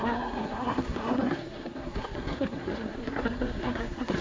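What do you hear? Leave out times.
Mountain bike rolling fast down a dry dirt trail: tyres rumbling over dirt and stones, with frequent sharp clattering knocks from the bike over bumps.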